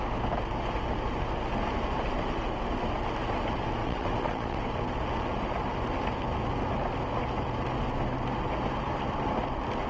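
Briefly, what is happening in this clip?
Steady road noise heard from inside the cabin of a 2008 Ford Crown Victoria Police Interceptor driving on a rain-soaked road: tyre noise on wet pavement with the engine running underneath, unchanging throughout.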